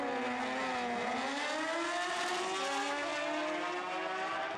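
Two Pro Street drag motorcycles launching off the line and accelerating hard. The engine note dips about a second in, then climbs in steps as they shift up through the gears.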